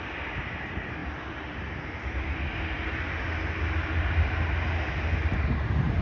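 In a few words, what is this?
jet airliner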